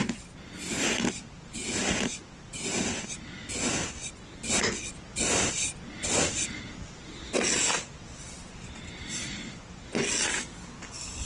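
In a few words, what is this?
kinetic sand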